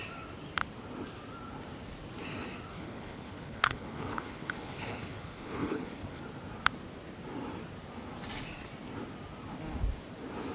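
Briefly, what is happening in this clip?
Forest insects keep up a steady high-pitched drone, with stretches of fast, even chirping just beneath it. Scattered sharp clicks and snaps stand out above it.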